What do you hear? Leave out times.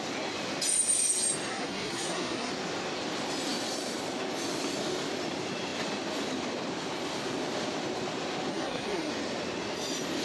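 Autorack cars of a freight train rolling past: steady wheel and car noise, with brief high squeals from the wheels now and then.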